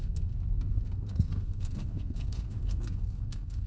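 Car rolling over a gravel drive, heard from inside the cabin: a steady low rumble with a constant crackle of small stones under the tyres, and one brief knock about one and a half seconds in.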